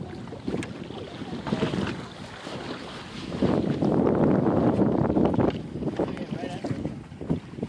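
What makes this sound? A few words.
wind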